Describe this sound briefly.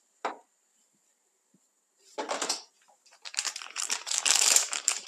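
Pepper grinder being twisted over the pan.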